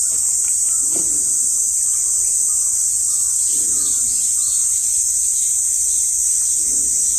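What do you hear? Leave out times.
A steady high-pitched insect chorus, with faint scattered rustles and crunches of cats chewing and pawing in dry leaf litter.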